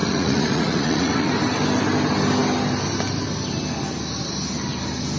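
Diesel engine of a loaded UD Quester tractor-trailer running as the truck pulls slowly away, a steady low engine note that eases off slightly in the second half.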